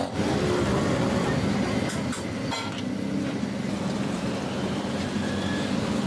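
Samosas deep-frying in a large kadai of hot oil, a steady sizzle with a low hum underneath. A few sharp metal knocks from the long-handled strainer stirring and lifting them against the steel pan.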